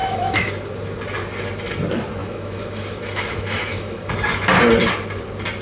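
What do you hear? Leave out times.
Scattered light clinks and knocks of dishware being handled on a tabletop.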